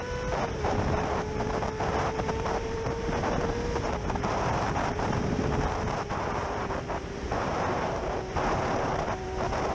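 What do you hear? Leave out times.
Yamaha R6's inline-four engine running at steady cruising revs. Its note creeps up and steps down slightly a few times.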